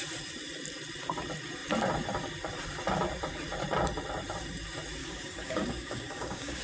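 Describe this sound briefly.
A wooden spoon stirring salt into hot water in a cast-iron Dutch oven: water swishing with irregular scrapes and knocks of wood against the pot, over a steady gas-burner hiss.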